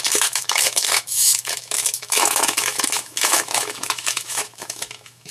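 Foil Pokémon booster pack wrapper crinkling and tearing open in a dense run of crackles, dying away about five seconds in.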